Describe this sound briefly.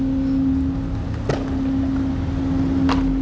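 Skateboards clacking on concrete: four sharp hits as boards are popped and landed around a concrete ledge, over a steady low hum.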